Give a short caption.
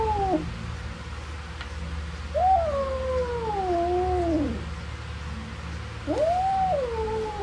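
Cat caterwauling.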